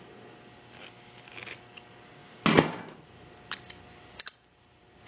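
Metal clicks and knocks from a screwdriver and an aluminium motorcycle carburetor body being handled during reassembly: a louder knock a little before the middle, then a few short sharp clicks.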